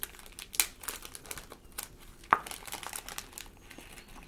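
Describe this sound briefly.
Plastic packet of small metallic beads crinkling and crackling as it is handled and opened.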